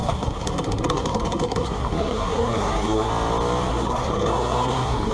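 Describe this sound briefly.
Polaris RZR side-by-side rally car's engine heard from inside the open cabin, its pitch repeatedly climbing and falling back as the driver accelerates and lifts between corners, over a constant rush of tyres on the dirt road.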